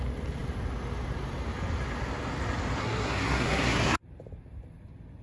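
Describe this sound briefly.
Gusty wind buffeting the microphone over vehicle engine noise.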